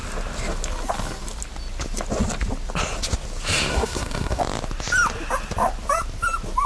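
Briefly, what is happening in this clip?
Two-week-old border collie puppies faintly whimpering.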